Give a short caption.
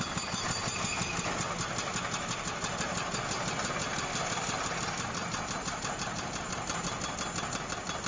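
Excavator-mounted hydraulic breaker hammering a concrete road slab in rapid, even blows over the excavator's diesel engine.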